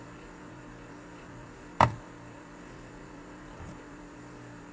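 A faint steady electrical hum, with a single sharp click about two seconds in.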